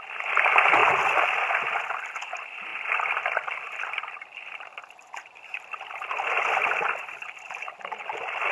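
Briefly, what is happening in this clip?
Stand-up paddleboard paddle strokes through river water: the blade dipping and pulling, with water gurgling and splashing along the board.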